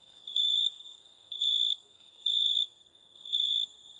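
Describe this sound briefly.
Cricket chirping at night.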